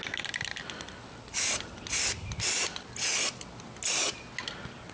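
Rust-Oleum camouflage aerosol spray paint can giving five short bursts of spray, each about a third of a second long, after a few faint clicks in the first second.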